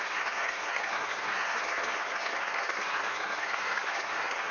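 Steady applause from a chamber full of parliamentarians clapping their hands.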